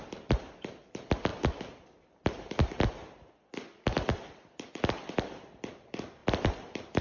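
A 0.8-inch, 388-shot consumer firework cake firing: a rapid run of sharp bangs from tubes launching and small shells bursting overhead, about three a second, with a short pause around the middle.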